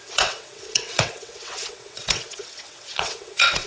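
A fork working a wet minced-meat mixture with egg and breadcrumbs in a glass bowl: irregular squelches and scrapes with sharp clicks where the fork knocks the glass, the loudest a little over three and a half seconds in.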